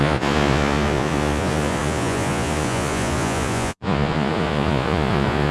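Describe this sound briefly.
Waterfall water rushing steadily.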